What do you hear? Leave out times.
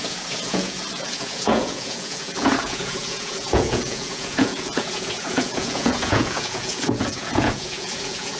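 Irregular knocks and clatters of cordless power tools and drain-cleaning gear being picked up and set down, over a steady rushing background.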